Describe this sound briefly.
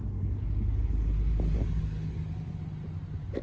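Cars pulling away one after another, engines running and revving.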